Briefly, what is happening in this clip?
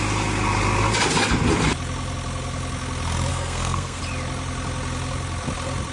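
Engine idling steadily, an engine sound for a toy backhoe loader.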